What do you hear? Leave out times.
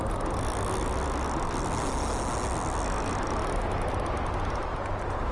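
Steady road traffic noise, a continuous rumble that holds level throughout. Over it come a few brief high-pitched whirring bursts.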